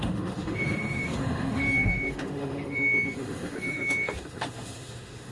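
Power rear entry of a wheelchair-accessible van operating: a steady motor hum with four evenly spaced warning beeps, about one a second. It stops with a clunk a little past four seconds in.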